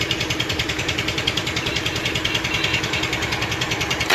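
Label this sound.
air rifle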